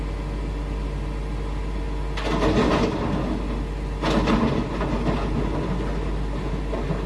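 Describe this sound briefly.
Diesel engine of a Hitachi Zaxis 210F hydraulic excavator running steadily alongside an idling dump truck, a constant low hum.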